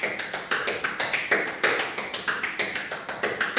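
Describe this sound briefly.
Tap shoes on a hard floor dancing the basic busking time step (tap step, shuffle, ball, ball change, repeated).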